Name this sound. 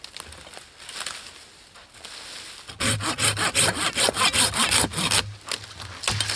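hand saw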